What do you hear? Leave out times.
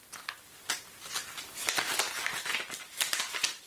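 Glossy pages of a thick catalogue being turned one after another: repeated paper swishes and crinkles with small sharp crackles.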